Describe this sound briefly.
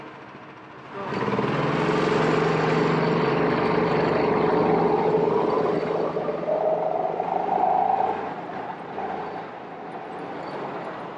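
Go-kart engine running, its pitch rising and falling as the kart speeds up and slows down.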